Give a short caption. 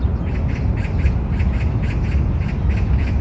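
Magpie chattering.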